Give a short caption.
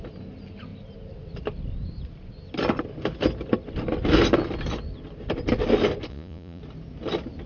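Irregular clinks, clatters and rustles of hands and parts on a dirt bike being worked on.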